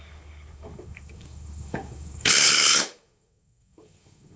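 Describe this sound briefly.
Cordless impact driver tightening a mower blade bolt onto a deck spindle.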